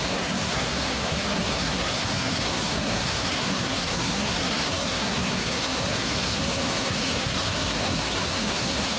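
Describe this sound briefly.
Steady rush of a waterfall and fast river current, the water swollen and strong after heavy rain.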